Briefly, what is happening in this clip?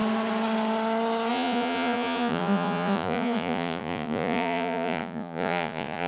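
Rally car engine running hard at high revs along a tarmac stage.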